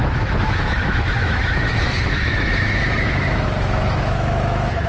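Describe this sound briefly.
Racing motorcycle engines over a steady loud rumble.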